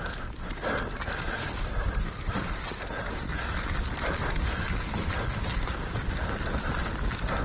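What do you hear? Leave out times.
Mountain bike riding fast down a dirt woodland trail: a steady rumble of tyres on the ground and wind, with the bike rattling and knocking over bumps and roots.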